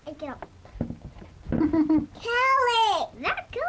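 Children's voices: a child calling out in a high, sliding voice past the middle, with a few short knocks and rustles before it.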